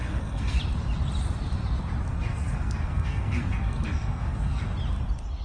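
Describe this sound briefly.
Outdoor woodland ambience: a steady low rumble with faint, brief bird calls scattered through it.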